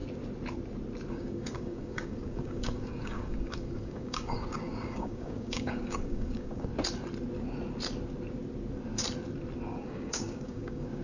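A person chewing food close to the microphone, with many irregular sharp wet clicks of the mouth.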